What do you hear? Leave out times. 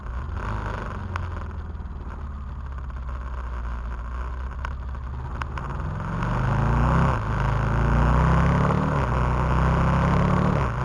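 KTM 990 SMT's V-twin engine heard from on board.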